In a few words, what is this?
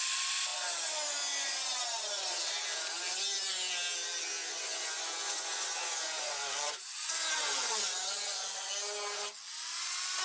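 angle grinder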